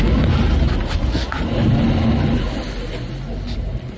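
Howler monkeys roaring in the trees: a deep, rough roar that swells, is loudest about two seconds in, then eases off.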